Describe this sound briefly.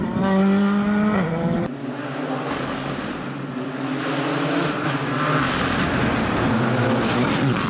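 Rally car engines at full throttle, the note climbing through each gear and dropping at every upshift.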